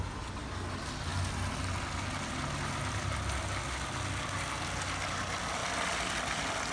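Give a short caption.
Water pumped up from a borewell by a submersible pump, gushing out of a vertical PVC outlet pipe and splashing into a plastic barrel: a steady rushing noise.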